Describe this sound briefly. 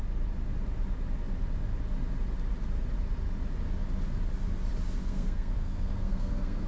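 Steady low rumble of a motor vehicle running, with engine and road noise.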